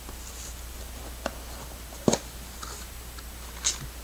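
Handling noise from a small cardboard box being opened: a handful of light clicks, taps and rustles, the sharpest a little past halfway, over a low steady hum.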